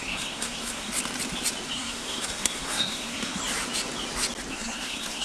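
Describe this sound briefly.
Knife blade shredding a peeled mango, a quick run of short scrapes and clicks.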